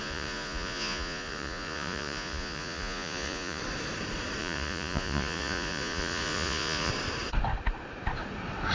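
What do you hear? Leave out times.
Surf washing and breaking over shore rocks, with wind buffeting the microphone.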